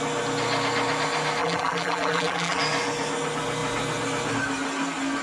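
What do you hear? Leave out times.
Electric power-tool motor running steadily at a constant pitch for the whole stretch.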